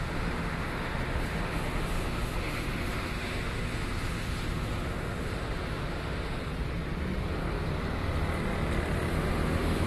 Guangfu Rd., Yilan City - walking in the Street
Traffic Noise, Fire warning sound, Postman messenger sound, Binaural recordings, Zoom H4n+ Soundman OKM II
Yilan County, Taiwan, 5 November 2013, 09:20